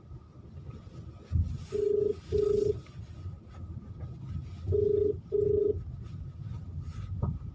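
Phone ringback tone through a speakerphone: a steady beep in double pulses, repeating about every three seconds while the outgoing call waits to be answered. Underneath runs the low rumble of the car moving slowly over a rough dirt track.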